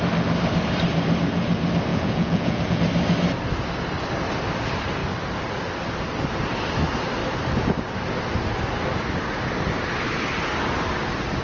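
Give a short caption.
Two KiwiRail DH class diesel shunting locomotives (GE U10B type) running close by at low speed, a steady engine drone.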